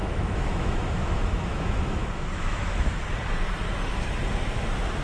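Steady rushing cabin noise on an Airbus A350 flight deck in cruise, heaviest in the deep rumble, with no changes or distinct events.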